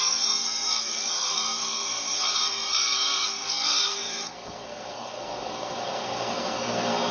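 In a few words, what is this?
disc sander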